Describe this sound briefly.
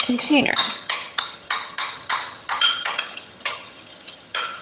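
A metal spoon clinking and scraping against a small glass bowl as a wet powder paste is scooped out.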